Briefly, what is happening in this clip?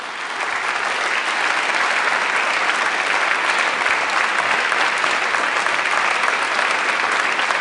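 Audience applauding.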